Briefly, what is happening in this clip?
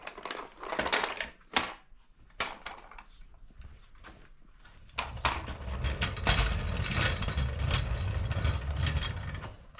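Aluminum floor jack on large phenolic caster wheels rolled back and forth across a concrete floor by its handle.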